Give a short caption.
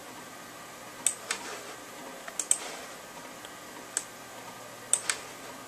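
Computer mouse clicks: about eight quiet, sharp clicks spread through, several in quick pairs like a button pressed and released, over faint room hiss.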